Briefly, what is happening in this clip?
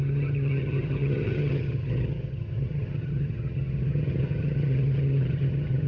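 Off-road vehicle's engine running as it crawls over rock, heard from a camera mounted on the vehicle, with clattering.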